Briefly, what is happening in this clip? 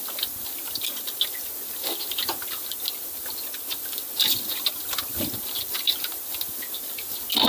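Sea water lapping and trickling against the hull of a small wooden outrigger boat.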